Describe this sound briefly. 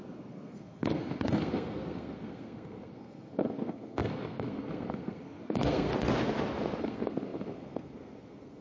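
Starmine fireworks display: fast volleys of shell bursts bang in quick succession.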